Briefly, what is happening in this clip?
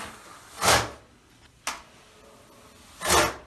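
Notched trowel scraping thinset mortar onto the back wall of a Kerdi shower niche.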